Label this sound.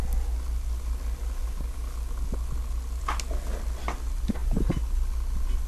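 handling noise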